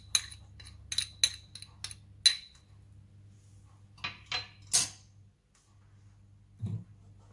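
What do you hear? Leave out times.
Small kitchen utensils clicking and clinking in quick runs of several sharp, light taps, over a faint steady hum.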